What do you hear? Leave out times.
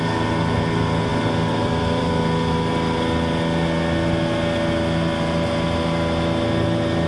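Fishing boat's engine running steadily under way, a constant drone with water rushing along the wooden hull.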